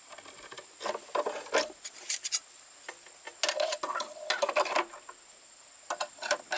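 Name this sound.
knocking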